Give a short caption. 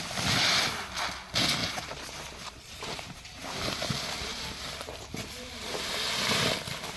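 Harvested paddy (unhusked rice) pouring out of woven plastic sacks onto a plastic tarpaulin, a hissing rush of grain with the sacks rustling, coming in several surges.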